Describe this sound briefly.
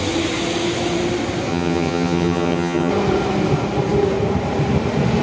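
Seibu 10000 series "Red Arrow Classic" limited express train pulling out of the station, its traction motors whining and rising slowly in pitch as it accelerates over the rumble of its wheels.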